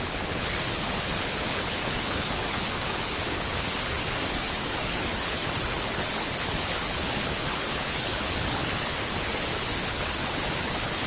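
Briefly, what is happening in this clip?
Loud, steady static hiss, brightest in the treble, with no other sound rising above it.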